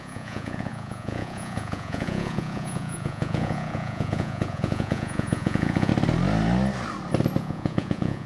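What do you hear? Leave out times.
Trial motorcycle engine worked at low speed over rocks.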